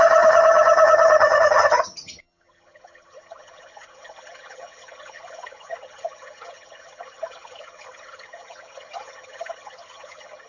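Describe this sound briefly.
Rooster crowing.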